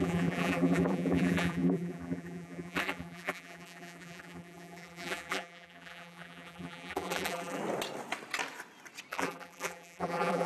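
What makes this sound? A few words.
skateboard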